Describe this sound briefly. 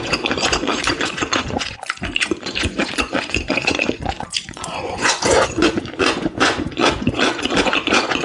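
Close-up eating sounds of spicy noodle soup: slurping noodles and wet chewing, with chopsticks clicking against the pot.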